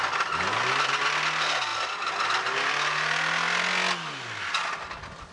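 Honda Civic four-cylinder engine revved up and down about three times over a loud clatter, which eases off about three and a half seconds in. The engine has really bad rod knock.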